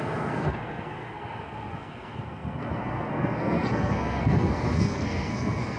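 Low rumble of street traffic mixed with wind buffeting the phone's microphone, swelling between about two and a half and four and a half seconds in.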